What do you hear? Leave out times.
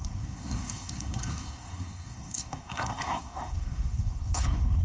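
Sharp clicks and knocks of hard objects.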